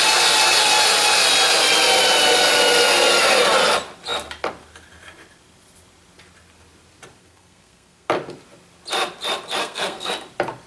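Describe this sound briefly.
Ryobi cordless drill running into a pine support block, in two long runs.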